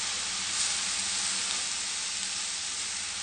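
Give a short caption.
Freshly washed ponnaganti greens (dwarf copperleaf) sizzling in hot oil in a kadai while a spatula stirs them.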